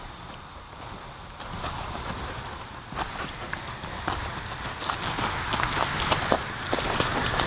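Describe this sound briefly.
Hoofbeats of a horse being led in hand on dry grass.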